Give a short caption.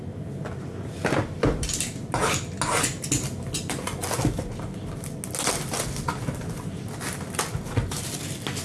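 Hands handling a cardboard trading-card hobby box: plastic shrink wrap crinkling and irregular light taps, clicks and scrapes of the cardboard as the box is unwrapped and its lid opened.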